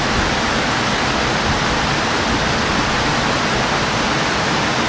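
A steady, even rushing noise that holds at one level throughout, with no strikes or changes.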